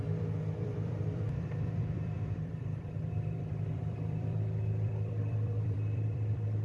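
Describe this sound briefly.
New Holland tractor engine running steadily under load while mowing grass with a Krone mower, a low even drone heard from inside the cab.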